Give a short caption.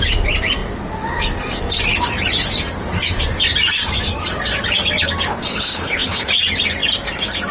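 A flock of budgerigars chattering and chirping without pause, many short calls overlapping.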